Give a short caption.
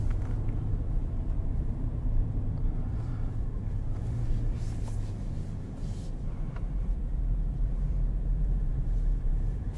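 The Silverado's 3.0-litre Duramax inline-six turbo diesel runs at low speed, heard from inside the cab as a steady low hum that shifts a little with load.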